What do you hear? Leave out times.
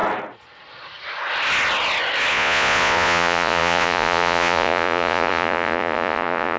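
High-power rocket motor burning in flight, a loud, rough rushing noise.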